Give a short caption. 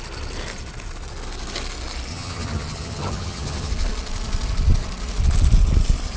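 Small electric drive motor of a K'nex remote-control car buzzing as the car runs on asphalt.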